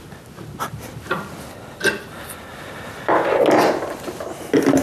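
Hands working an aluminium part and a steel alignment pin in a bench vise: a few light metal clicks, then a louder scraping rub about three and a half seconds in, and more clicks near the end.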